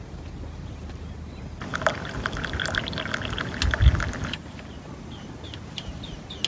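A hot drink is poured from a kettle spout into a metal camping mug, splashing and trickling for about two and a half seconds after a near-quiet start. Near the end, a bird gives a series of short, falling chirps.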